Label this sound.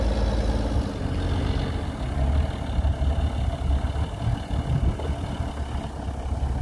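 car engine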